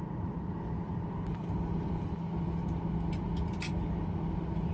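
Cabin noise inside a Boeing 737 rolling along the runway after landing: a steady drone of the engines and airflow with a low hum. A few short clicks are heard about three to three and a half seconds in.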